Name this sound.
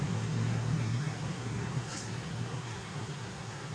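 motor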